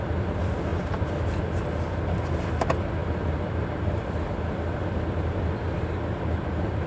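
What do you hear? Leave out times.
Steady low rumble inside a car cabin.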